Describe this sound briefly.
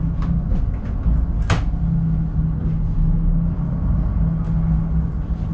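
Twin marine diesel engines of a motor yacht running at low speed, a steady low drone heard from the flybridge, with a few sharp clicks scattered through it as the engine controls are worked.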